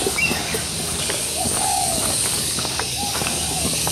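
A dove cooing: a few short, low, arching notes among other faint bird calls, over a steady high hiss and scattered light ticks.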